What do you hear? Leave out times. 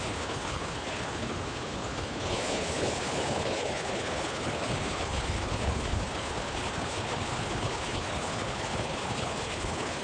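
Steady rush of water pouring over a concrete spillway.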